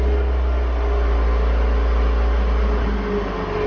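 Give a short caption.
Cold start of a Cadillac ATS's 2.0 L turbocharged four-cylinder after sitting about two weeks, heard at the tailpipe.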